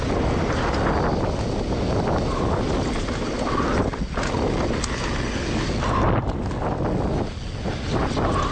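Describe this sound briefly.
Wind buffeting the microphone of a mountain bike moving at speed, with the knobby tyres rolling over a dirt singletrack and the bike rattling over bumps.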